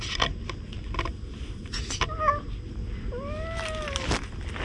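Cat meowing twice: a short meow, then about a second later a longer one that rises and falls in pitch. A few short clicks and knocks around it.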